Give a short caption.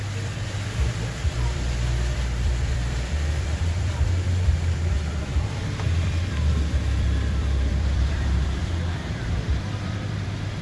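Car cabin noise while driving through a flooded street in rain: a steady low rumble of the car underway with a hiss of water and rain.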